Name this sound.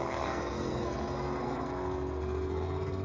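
drag car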